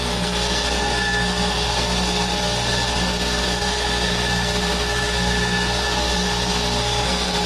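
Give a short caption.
Table saw running steadily.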